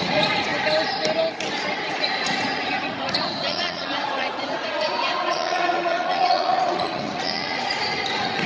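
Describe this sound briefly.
Basketball being dribbled on a hardwood gym floor during a game, with players', coaches' and spectators' voices carrying through the echoing gym.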